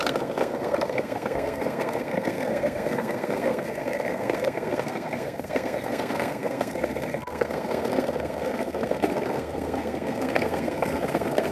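Plastic wheels of a coupled toy-truck train rolling over dry leaf litter and dirt, with a steady crackling, rattling crunch.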